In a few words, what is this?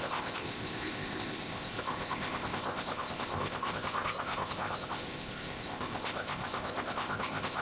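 metal file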